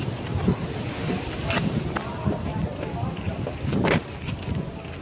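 Footsteps and shoe scrapes on rough rock, a scatter of short sharp clicks, over a low rumble of wind on the microphone; a louder rushing scrape about three and a half seconds in.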